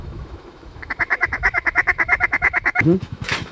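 Duck quacking: a fast, even run of short quacking notes, about ten a second, lasting some two seconds from just over half a second in. Near the end come a few sharp knocks.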